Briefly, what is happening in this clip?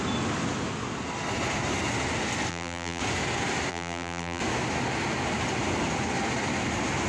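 KRL Commuter Line JR 205 series electric trains running over a railway viaduct: a steady loud noise of wheels on rail and running gear, with a low hum, mixed with road traffic below.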